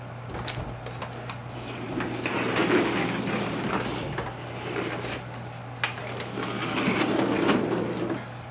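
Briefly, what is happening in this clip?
Belongings being handled and moved: rustling of plastic and bags, with irregular knocks and thuds as a suitcase, box and other items are shifted and set down.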